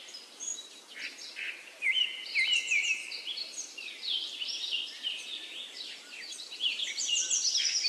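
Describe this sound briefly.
Birds chirping and singing in repeated phrases.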